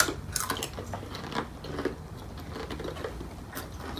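Pringles potato crisps being chewed by several people: a few faint, irregular crunches and mouth clicks, most of them in the first second.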